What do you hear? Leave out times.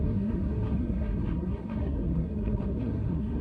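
Steady low engine drone and road noise inside a moving coach bus.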